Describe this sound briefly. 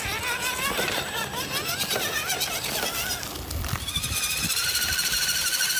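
Redcat Everest 10 RC rock crawler's electric motor and geared drivetrain whining.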